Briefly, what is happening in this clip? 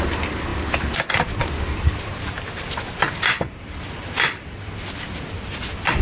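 Scattered sharp metal clicks and taps as a spanner and a motorcycle throttle body with its throttle drum are handled on a bench.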